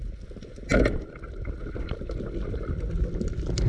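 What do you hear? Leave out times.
Underwater sound through a camera housing.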